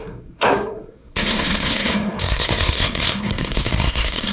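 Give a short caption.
Arc welding on the thin, rusty sheet steel of a door skin.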